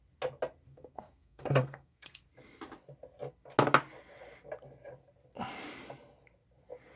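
Hands handling wire and hand tools on a wooden workbench: a string of light clicks and knocks, a sharp knock about four seconds in, and a brief scraping rustle a little after that.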